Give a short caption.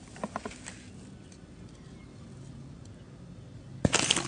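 Crumbled charcoal powder scooped by hand and sifting through the fingers in a soft, gritty crackle, broken by a few loud crunches of charcoal breaking.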